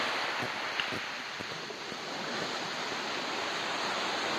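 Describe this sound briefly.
Small waves washing onto a sandy shore, with wind on the microphone.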